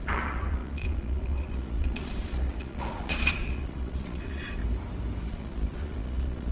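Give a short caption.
Scattered light clicks and taps with a brief rustle, from hands working thread through the metal thread guides of a Juki MO-6700DA five-thread serger.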